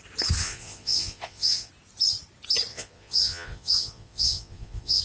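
A small bird chirping over and over, a short high chirp about twice a second, with a low thump near the start.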